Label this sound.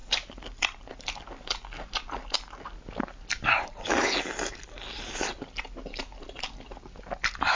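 chewing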